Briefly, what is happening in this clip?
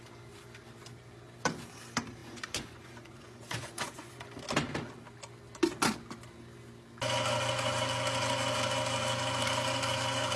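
Knocks and clatter of kitchenware being handled over a low steady hum.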